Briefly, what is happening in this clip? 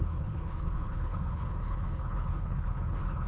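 Mercedes diesel engine of a 2007 Thomas HDX school bus running steadily while the bus is driven, a continuous low rumble with only slight changes in load.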